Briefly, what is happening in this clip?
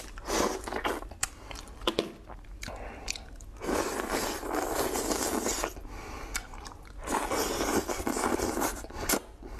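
Close-miked eating: wet chewing and lip smacking with many sharp clicks of mouth and chopsticks, broken by several longer slurping stretches as soft steamed fish and rice are sucked in off the chopsticks.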